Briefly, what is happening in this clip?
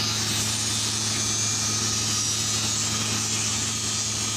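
A 09-32 CSM continuous-action track tamping machine working the line. A steady engine hum and a thin steady whine run under a loud, continuous grinding rasp from the tamping tools working the ballast.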